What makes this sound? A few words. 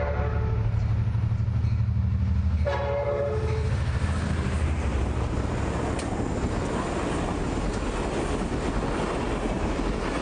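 passenger train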